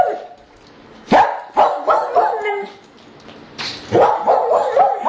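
Short animal calls: two separate ones in the first half, then a quicker run of them in the second half.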